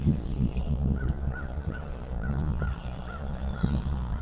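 A bird calling a quick, even series of about eight short notes, two or three a second, over steady wind rumble on the microphone.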